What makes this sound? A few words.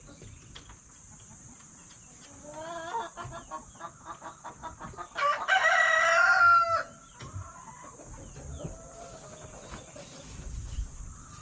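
chicken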